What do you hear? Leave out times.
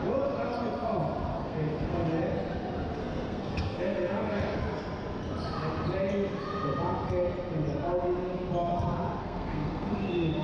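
Dodgeballs thudding and bouncing on a hard indoor court at irregular moments, over steady shouting and calling from players and spectators, echoing in a large sports hall.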